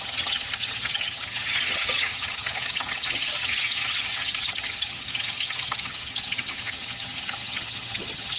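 Potato wedges, a bay leaf and panch phoron sizzling and crackling in hot mustard oil in a karai. A metal spatula stirs and scrapes through them, with the crackling at its brightest about three and a half seconds in.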